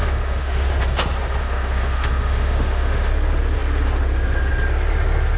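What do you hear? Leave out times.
Off-road 4x4 crawling over slickrock.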